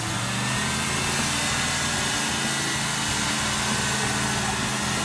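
Rock-crawler buggy's engine running steadily at low revs as it crawls on rock, with a faint high whine that slowly falls in pitch.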